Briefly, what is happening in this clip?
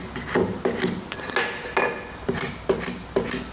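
Japanese kiwa-ganna plane chamfering the edges of wooden tenons.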